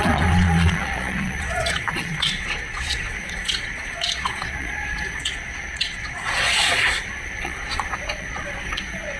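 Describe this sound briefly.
Close-up chewing and crunching of a mouthful of rice and cooked wood larvae, with frequent small crunches and mouth clicks.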